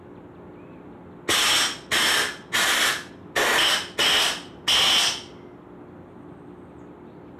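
Compressed air blown in six short, loud hissing blasts through the small holes in the bottom of a Harley-Davidson brake master cylinder to clear out gunk.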